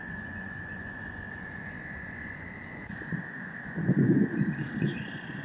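Frogs calling in a steady, unbroken high trill, with a few louder low croaks about three and a half seconds in.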